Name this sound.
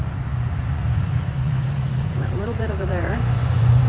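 car engine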